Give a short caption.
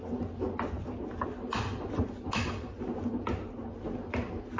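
A wooden spatula clicking against the sides of a glass baking dish while a thick marshmallow salad is stirred.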